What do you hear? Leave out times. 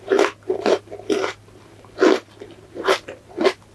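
Close-miked ASMR eating.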